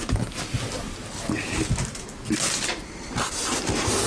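Cardboard box and styrofoam packing being handled: scattered rustles, taps and scrapes, with one louder scrape about two and a half seconds in.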